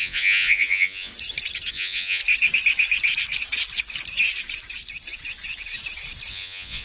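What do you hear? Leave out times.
Swallows twittering in a continuous, rapid chatter of high chirps and clicks.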